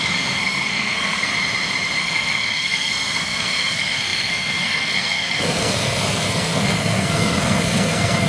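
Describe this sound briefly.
F-16C Block 52 Fighting Falcon's Pratt & Whitney F100 turbofan running at ground idle while taxiing and standing on the ramp: a steady high-pitched whine over a constant rush of exhaust.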